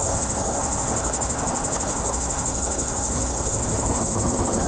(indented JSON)
{
  "title": "Solesmeser Str., Bad Berka, Deutschland - Flight Over Biospace *Binaural",
  "date": "2021-08-05 20:48:00",
  "description": "*Binaural - best listening with headphones.\nThis recording chronicles sounds of nature typical of summer nights juxtaposed against anthrophony. Sounds in the left and right channels exhibit acoustic energies and rhythmical textures.\nIn the sound: Crickets, soft winds, car engine, wings and voice of an unknown bird.\nGear: Soundman OKM with XLR and Adapter, ZOOM F4 Field Recorder.",
  "latitude": "50.90",
  "longitude": "11.29",
  "altitude": "289",
  "timezone": "Europe/Berlin"
}